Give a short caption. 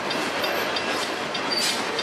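Covered hopper cars of a potash freight train rolling past at track level: steel wheels on the rails keep up a steady rumble and rattle, with irregular clacks over rail joints.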